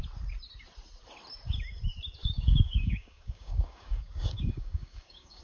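Wind buffeting the microphone in low, uneven gusts, with a songbird singing a short warbling phrase about one and a half to two and a half seconds in.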